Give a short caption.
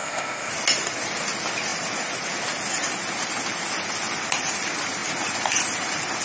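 Metal spoon stirring mashed boiled egg and mayonnaise in a glass bowl.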